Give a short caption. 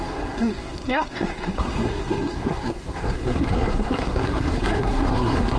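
Mountain bike ridden down a dry dirt forest trail: tyres rumbling and the bike rattling over roots and stones, with wind on the camera microphone.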